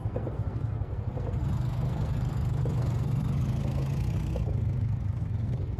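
Four-wheeler ATV engine running with a low, uneven rumble. It gets louder about one and a half seconds in as the machine pulls away across the sand.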